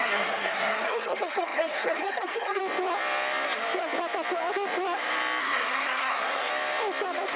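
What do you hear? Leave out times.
In-car sound of a Peugeot 106 F2000 rally car's naturally aspirated four-cylinder engine driven hard, revving up through the gears again and again, its pitch climbing and falling back at each shift. Frequent sharp knocks and clatter from the road and chassis run through it.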